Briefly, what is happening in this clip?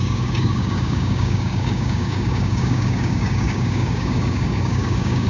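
Combine harvester running steadily as it cuts standing wheat: a continuous low engine hum at an even level.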